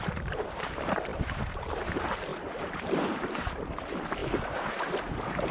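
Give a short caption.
A person wading through shallow marsh water and reeds, with irregular sloshing and splashing, and wind buffeting the microphone.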